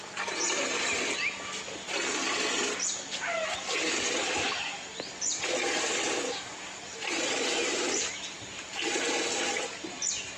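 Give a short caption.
Milk squirting by hand from a water buffalo's teats into a steel bucket.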